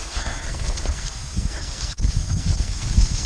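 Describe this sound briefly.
A bike rolling over a rough, rocky dirt road: a steady rumble and buffeting with irregular clattering knocks from the tires and frame.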